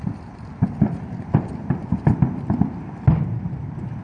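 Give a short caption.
Neighborhood fireworks going off.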